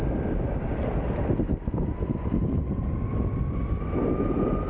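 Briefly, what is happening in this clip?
Wind rushing over the microphone of a moving electric mountain board.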